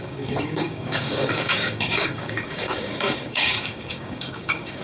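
Metal forks clicking and scraping against ceramic plates of food: a scatter of light, irregular clicks.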